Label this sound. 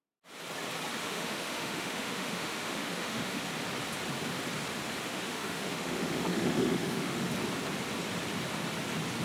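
thunderstorm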